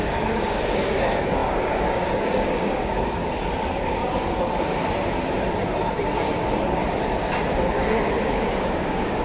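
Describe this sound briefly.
Steady mechanical noise, even in level and strongest in the low and middle range, with faint voices and occasional faint clicks over it.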